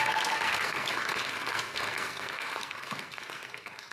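Audience applauding, the clapping fading out steadily through the second half.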